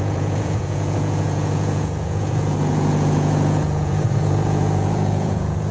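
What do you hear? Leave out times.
Open-frame diesel generator set running at a steady governed speed, a constant low engine drone.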